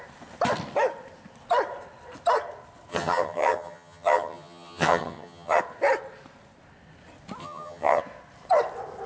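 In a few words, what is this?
dog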